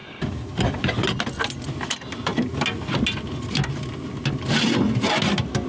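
Clunks, knocks and rattles of a Land Rover Defender's driver's-side seat box being opened: the seat frame handled and the under-seat locker's cover lifted, over a steady low hum.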